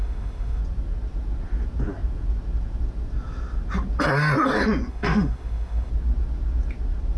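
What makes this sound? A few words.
throat clearing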